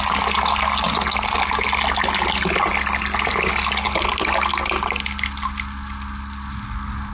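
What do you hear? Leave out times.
Kashmiri tea concentrate poured in a stream into a pot of hot, frothy milk, splashing and bubbling.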